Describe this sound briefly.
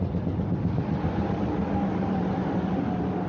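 Electric subway train passing close by on surface track.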